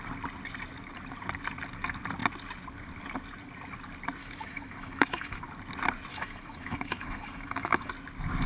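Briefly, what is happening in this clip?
Paddle strokes and water washing along the hull of a paddled race boat, heard from its bow deck.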